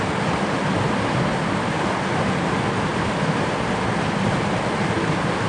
Yuli Township, Hualien County - Irrigation waterway
Irrigation waterway, The sound of water